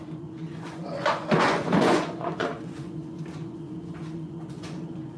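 A few hard knocks and a clattering rattle about one and a half seconds in, the loudest of them near the middle, over a steady low electrical hum.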